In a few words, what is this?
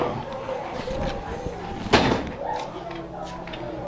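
door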